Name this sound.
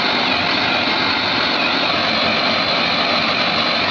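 blowtorch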